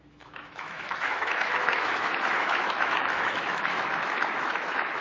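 Audience applauding. It starts about half a second in, builds to full strength within a second, then holds steady.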